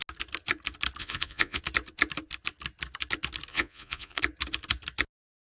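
Rapid computer keyboard typing: a fast, irregular run of key clicks that stops suddenly about five seconds in.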